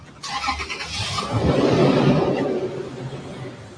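A vehicle passing by. It comes in suddenly about half a second in, is loudest around two seconds and fades away near the end.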